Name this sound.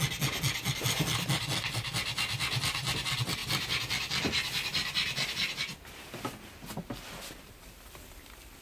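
dog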